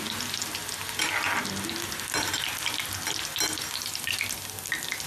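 Onion pakodas crackling and sizzling in hot deep-frying oil, now fully fried, while a metal slotted spatula and wire-mesh skimmer stir and lift them, with a few sharper metal scrapes and taps against the pan.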